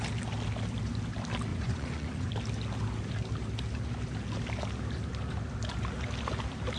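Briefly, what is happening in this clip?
Small lake waves lapping and trickling against the bank, with scattered little splashes, over a steady low drone.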